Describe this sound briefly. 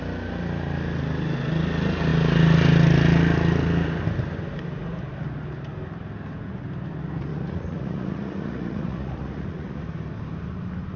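Motor vehicle engines with a steady low hum throughout.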